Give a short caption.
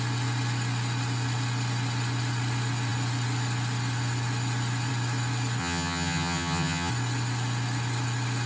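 Metal lathe running steadily as a carbide tool cuts 12L14 leaded free-machining steel, a steady hum with one strong low tone.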